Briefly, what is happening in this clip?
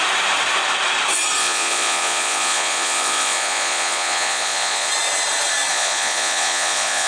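Metabo MKS 18 LTX 58 cordless metal-cutting circular saw spinning up with a rising whine.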